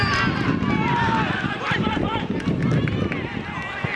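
Players' shouts and calls during a seven-a-side football match, several voices rising and falling in pitch, over a dense low rumble.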